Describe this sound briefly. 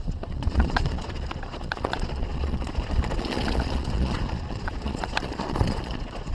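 Canyon Strive full-suspension enduro mountain bike descending a rocky dirt trail: steady tyre and wind noise on the microphone, broken by frequent sharp clicks and rattles as the bike hits rocks and roots.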